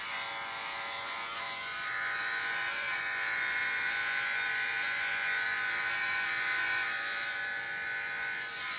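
Small Wahl electric hair clipper buzzing steadily as its blade trims short hair up the nape.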